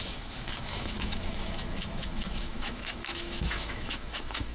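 Hands handling and tearing brown paper: faint crisp rustles and small ticks, with two soft knocks, the louder one about three and a half seconds in.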